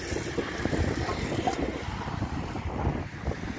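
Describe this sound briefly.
Road traffic passing close by, a fluctuating low rumble.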